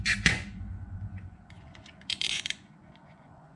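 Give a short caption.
Hands handling a speaker crossover circuit board with its coils and capacitors on a glass table: scattered clicks and rattles with short rustling bursts.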